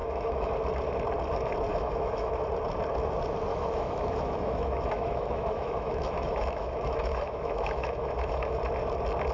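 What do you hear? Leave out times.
Steady rushing wind and tyre noise from a bicycle rolling along an asphalt road, heard from a handlebar-mounted camera.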